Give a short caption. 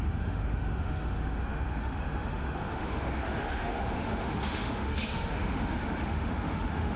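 Steady busy road traffic, with car, bus and truck engines and tyres.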